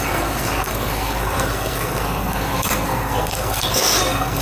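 Close-miked eating sounds: soft wet chewing and small mouth clicks as steamed momos are eaten, with one loud wet smack about four seconds in.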